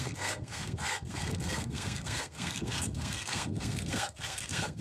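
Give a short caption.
Carpenter's handsaw cutting through a rough wooden beam in quick, even back-and-forth strokes. The saw is dull.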